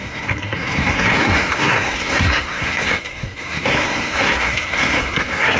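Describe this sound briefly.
Plastic packaging crinkling and rustling as hands rummage through bagged supplies.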